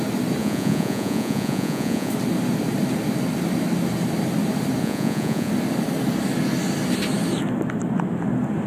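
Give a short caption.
Airliner cabin noise on the descent to landing: engine and airflow noise heard from inside the cabin, a steady low drone.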